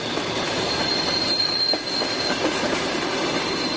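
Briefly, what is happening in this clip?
Freight wagons rolling past on a curve: a steady rumble of steel wheels on rail.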